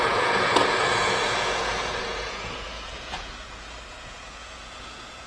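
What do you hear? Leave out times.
Soldering torch flame hissing steadily.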